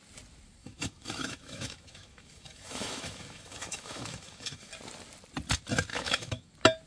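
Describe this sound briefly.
Metal blade of a long-handled digging hoe chopping and scraping into stony soil at the base of a rock, in irregular strikes with clinks of metal on stone.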